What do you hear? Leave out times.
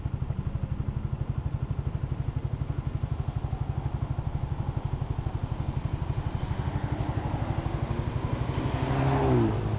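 BMW C400GT scooter's single-cylinder engine idling steadily while stopped, with other traffic around.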